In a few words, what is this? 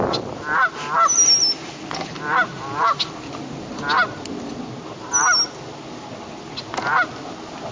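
goose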